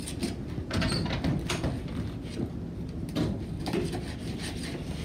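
Kitchen knife cutting through a dragon fruit on a plastic plate: faint, scattered scrapes and taps.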